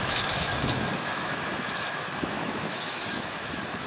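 Agusta-Bell 412 search-and-rescue helicopter flying overhead and away. The rotor and turbines make a steady noise with a thin high whine, slowly fading, with some wind on the microphone.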